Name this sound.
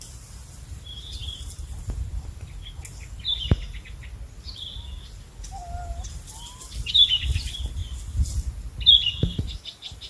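bird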